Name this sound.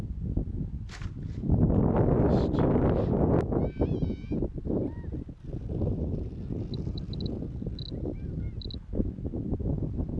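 wind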